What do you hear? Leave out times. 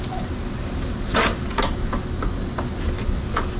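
Boer goat bleating.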